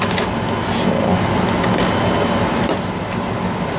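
Steady background hum of room tone, with a few faint light clicks.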